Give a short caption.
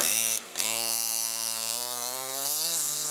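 Small two-stroke engine of a 1/5-scale gas RC buggy revving up and down as it is driven on dirt.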